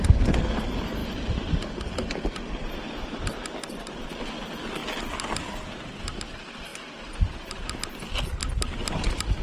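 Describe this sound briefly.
Mountain bike riding down a dusty, rocky dirt singletrack: tyres rolling and crunching over dirt and stones, with frequent irregular clicks and knocks as the bike and camera rattle over the bumps, and wind rumbling on the microphone.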